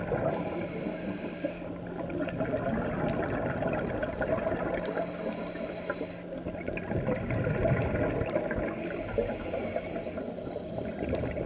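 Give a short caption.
Scuba diver breathing through a regulator underwater.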